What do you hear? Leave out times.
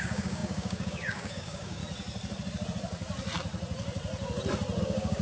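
A small engine running steadily with a fast, even low pulse.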